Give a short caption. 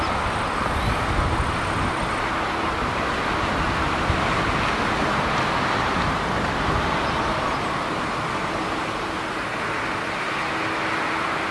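Boeing 787 Dreamliner's twin turbofan engines at takeoff thrust: steady jet noise as the airliner rolls, lifts off and climbs away.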